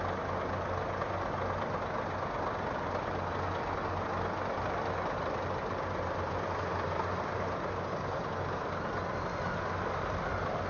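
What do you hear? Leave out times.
Scania 94D.220 truck's five-cylinder diesel engine idling steadily.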